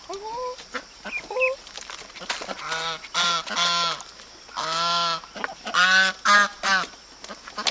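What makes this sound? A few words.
goose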